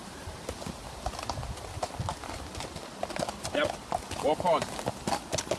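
Horse's hooves clip-clopping on a gravel track, coming closer and growing louder. A voice says "come on" near the end.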